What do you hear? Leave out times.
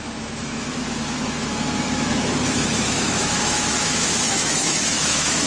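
Double-decker bus with an exhaust leak pulling away from the stop.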